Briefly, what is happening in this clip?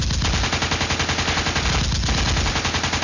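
Rapid automatic gunfire, machine-gun fire going almost without a break, very loud.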